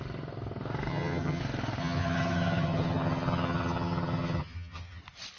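An engine running, rising in loudness, with a fast, even pulse, then cut off suddenly about four seconds in.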